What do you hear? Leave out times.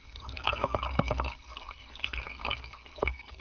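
Shallow river current heard through a camera held underwater: bubbling, gurgling water with dense small crackles and a low rumble.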